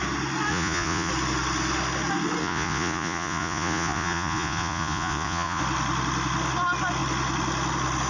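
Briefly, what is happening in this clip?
Hitachi EX100WD wheeled excavator's diesel engine running steadily while the machine digs and swings its bucket of soil.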